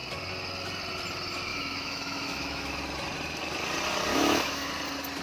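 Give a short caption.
Small engine of an off-road go-kart buggy running and revving as it drives up loading ramps into a pickup bed.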